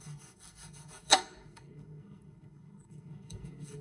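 Kitchen knife sawing back and forth through a dragon fruit's skin and flesh, a quick run of rasping strokes broken by one sharp knock of the blade on the cutting board about a second in. The sawing starts again near the end.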